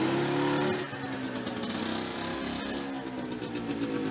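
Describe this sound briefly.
Small golf cart engine running as the cart drives off.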